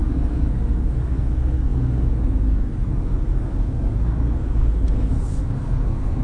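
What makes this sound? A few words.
car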